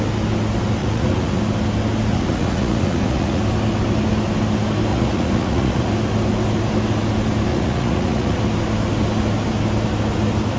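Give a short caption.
Water rushing steadily over a half-frozen waterfall, with a steady low hum underneath.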